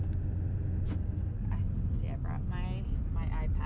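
Steady low rumble of road and engine noise inside a moving vehicle's cabin. A person talks briefly over it in the second half.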